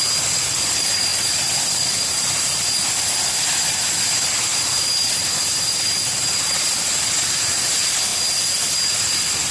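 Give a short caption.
Erickson S-64 Air-Crane helicopter's twin turboshaft engines running steadily, a constant turbine whine over the rush of the engines and rotor.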